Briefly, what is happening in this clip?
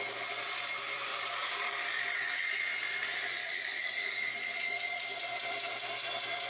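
Band saw running with a half-inch blade, its motor humming steadily while the blade cuts curved relief cuts into a small wooden board.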